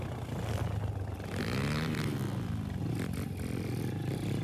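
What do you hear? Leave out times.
Pit bike engine running and revving up and down with the throttle.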